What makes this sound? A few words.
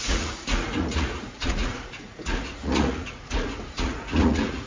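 steam locomotive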